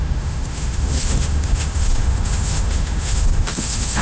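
Footsteps on dry fallen leaves and grass, a few faint irregular crunches, over a low rumble of wind on the microphone.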